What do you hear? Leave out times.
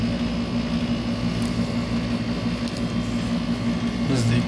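A steady low mechanical hum made of several steady tones.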